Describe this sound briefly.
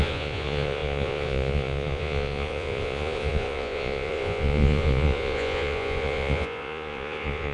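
Hyosung GT125 motorcycle's 125cc V-twin engine running as the bike rides along at low speed, with road rumble.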